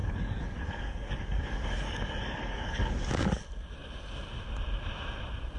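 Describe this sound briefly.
Wind buffeting the microphone of a camera aboard a Soling keelboat under sail, over the steady rush of water along the hull, with a few sharp knocks.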